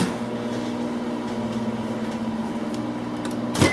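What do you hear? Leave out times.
Danby microwave oven running with a steady hum.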